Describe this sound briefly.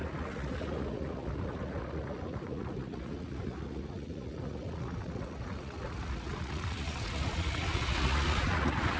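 Motorcycle running at road speed, its engine drone mixed with wind rushing over the microphone.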